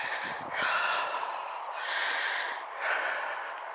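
A person's breathing close to the microphone: a few breaths in and out, the loudest about a second in.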